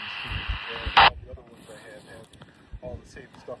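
Hiss of a repeater's carrier from a Baofeng UV-5G Mini GMRS handheld's speaker, ending about a second in with a short, loud squelch-tail burst as the repeater drops: the sign that the transmission reached the repeater.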